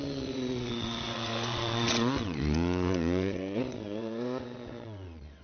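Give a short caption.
Stunt motorcycle's engine revving up and falling away again and again as the rider throttles through tricks, its pitch rising and dropping.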